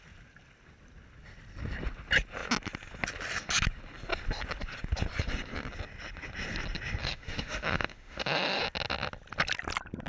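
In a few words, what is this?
sea water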